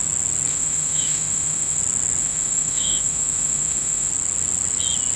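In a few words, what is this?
insects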